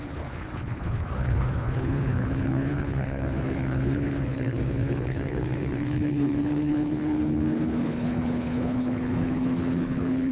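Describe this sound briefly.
Dirt bike engine running hard at high revs down the straight, its note climbing slowly.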